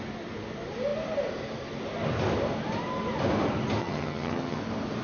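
Industrial robot arms moving around a car body shell, their servo motors whining up and back down in pitch twice, the second time higher and longer, with metallic clicks and knocks in the middle, over a steady factory hum.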